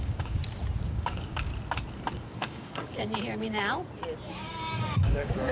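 Wind rumbling on an outdoor microphone, with scattered clicks and rustles as papers are handled. From about three seconds in there are two short wavering vocal sounds, and a single low thump comes near the end.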